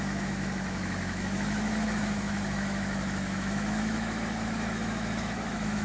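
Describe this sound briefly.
JCB backhoe loader's diesel engine running steadily under load as the machine is bogged in mud, its engine speed stepping up and down a little several times.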